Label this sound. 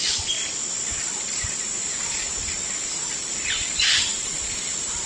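bird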